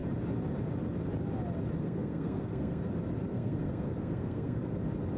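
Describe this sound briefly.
Steady in-flight cabin noise inside an Airbus A320neo: a low, even rush of airflow and engine noise from its CFM LEAP-1A engines, with a faint steady hum running through it.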